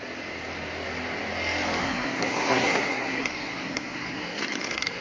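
A motor vehicle passing on the street: its engine and tyre noise swell to a peak about halfway through and then fade. A few light clicks and a brief rustle come near the end.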